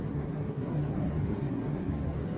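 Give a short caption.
Cargo ship's engine and machinery running with a steady low rumble and hum.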